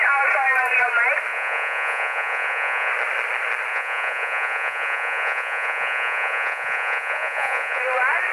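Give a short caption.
HF amateur transceiver receiving lower sideband on 7.085 MHz in the 40-metre band: steady, narrow-band static hiss.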